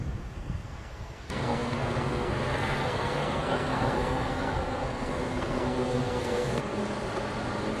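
Wind rumbling on the microphone, then from about one and a half seconds in, the steady hum of a Hovsco fat-tyre e-bike's electric motor under way, with tyre and wind noise as it rides over the sand.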